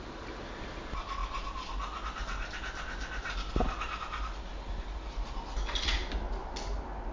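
Toothbrush scrubbing teeth in quick, scratchy back-and-forth strokes for several seconds.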